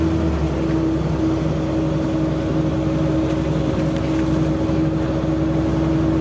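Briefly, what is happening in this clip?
LiAZ-5293.54 city bus driving, heard from inside the passenger cabin: engine and running gear at speed with a steady whine over the road noise.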